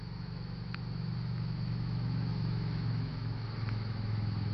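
Low engine rumble growing steadily louder as it approaches.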